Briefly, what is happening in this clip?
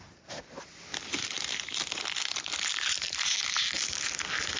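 Cat clawing and scrabbling at a cardboard box.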